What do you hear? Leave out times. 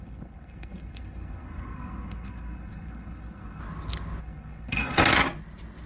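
A kitchen knife being handled against a metal cake tin on a countertop.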